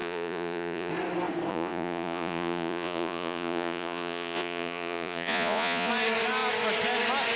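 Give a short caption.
A pack of late model stock car V8 engines racing at full throttle, their pitch repeatedly dipping and rising as the cars go round the oval.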